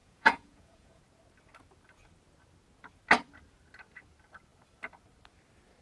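Sharp metallic clicks from a Motor Sich walk-behind tractor's clutch as the clutch lever is worked: two loud clunks about three seconds apart, with lighter clicks between them. With the lever pulled, the primary shaft slides forward, because the bolts on its bearing retainer plate have worked loose and the clutch no longer disengages.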